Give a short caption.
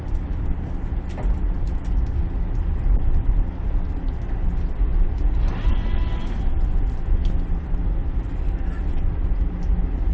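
Shrimp cutter's diesel engine running with a steady low drone, heard on deck.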